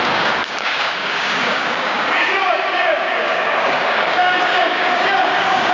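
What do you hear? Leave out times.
Ice hockey in play: skates scraping across the ice, with sharp clacks of sticks and puck and players shouting to each other at intervals.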